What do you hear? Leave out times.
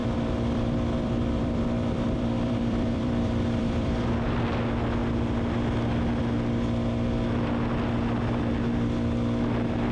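Motorcycle engine running at a steady cruise under constant wind and road noise.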